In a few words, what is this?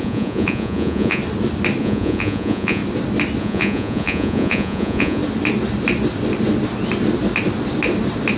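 fuel pump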